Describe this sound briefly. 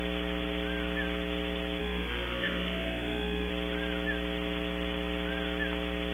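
Steady electrical mains hum at a very low level.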